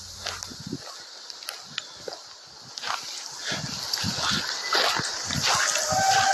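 Rustling steps on a dirt forest path, then near the end a faint, steady, drawn-out cry held for about two seconds. It is the strange, seemingly unnatural noise the walker hears coming from the woods, of unknown origin.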